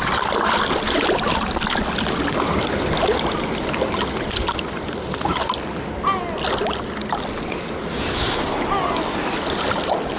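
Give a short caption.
Water splashing and lapping at close range, with wind gusting on the microphone and scattered small knocks.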